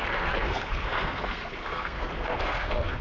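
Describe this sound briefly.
Water splashing and sloshing close to the microphone as swimmers stroke through the lake, with the camera held at the surface.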